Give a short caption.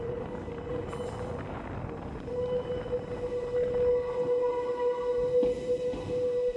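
Red Meitetsu electric train crawling out of the depot over curved turnouts, its wheels squealing in a long, steady, high-pitched tone over the running rumble, with clicks over the rail joints.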